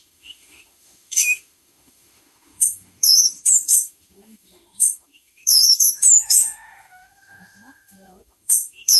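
Orange-headed thrush singing in short bursts of sharp, high-pitched notes, grouped in three quick clusters with single notes between.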